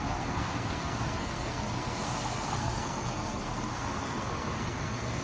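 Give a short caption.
Northern Class 170 Turbostar diesel multiple unit passing and drawing away, its underfloor diesel engines running steadily over the rumble of its wheels on the rails.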